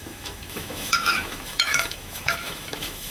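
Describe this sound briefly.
Tableware clinking during a meal.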